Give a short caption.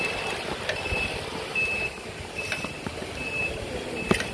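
A vehicle's reversing alarm.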